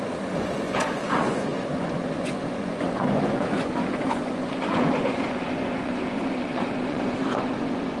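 Steady low machine hum at a waste handling yard, with irregular knocks and clunks every second or so as waste is unloaded from a trailer at a compactor container.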